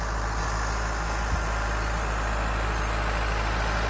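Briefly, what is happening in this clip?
New Holland Ford 7740 tractor's diesel engine running steadily under load, pulling a four-furrow plough.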